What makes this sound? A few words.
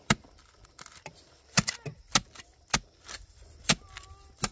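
hand saw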